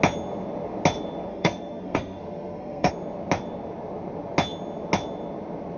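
Hand hammer striking a red-hot bar of 5160 spring steel on an anvil, drawing out the tapered blade of a cold chisel. Nine blows come in twos and threes about half a second apart, each with a short high ring.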